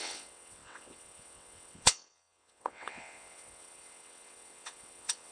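A single sharp hammer blow on a cold chisel cutting into steel, about one and a half seconds in, with a brief metallic ring. A couple of faint clicks follow near the end.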